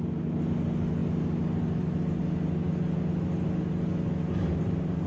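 Steady low mechanical hum, even and unchanging, with no animal call.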